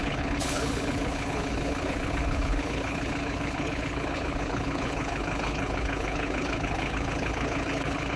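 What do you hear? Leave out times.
A steady engine running.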